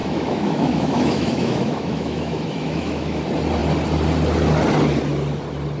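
Passenger coaches of an express train rolling past on the rails at reduced speed under a temporary speed restriction: a continuous wheel rumble and clatter, with a steady low hum. It fades a little near the end as the train draws away.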